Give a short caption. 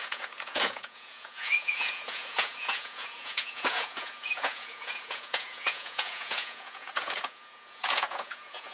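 Wooden dowels clicking and knocking as a small log-cabin wall is fitted together by hand, with irregular sharp taps and short clusters of clatter.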